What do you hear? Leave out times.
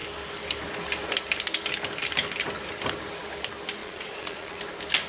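Speed wrench and socket running bolts down on a Farmall Touch Control unit's head: irregular metallic clicks and rattles as the socket turns and is moved from one bolt to the next, over a faint steady hum.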